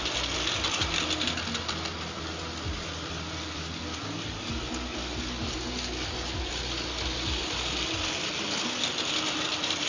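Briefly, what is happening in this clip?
Battery-powered Plarail toy train (Train Suite Shiki-shima) running on plastic track: the small motor's gear whirr with rapid clicking.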